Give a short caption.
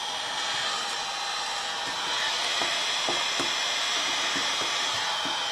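Wagner electric heat gun running steadily, a whine over the rush of hot air, heating vinyl wrap film so it can be stretched. A few small clicks now and then.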